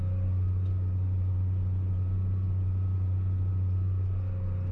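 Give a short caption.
Case IH tractor's diesel engine running steadily under load while pulling a disk through corn stalks.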